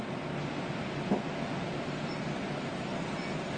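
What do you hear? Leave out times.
Steady running rumble and hum of an E2 series Shinkansen train, heard inside the car.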